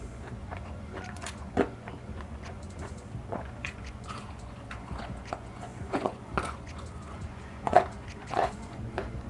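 Biting into and chewing crunchy Korean fried chicken: irregular crisp crunches of the fried coating, the loudest a few about seven and a half seconds in.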